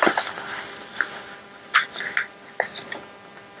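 Paper pages being handled and folded by hand: a quick cluster of short rustles and creases at first, then a few isolated ones.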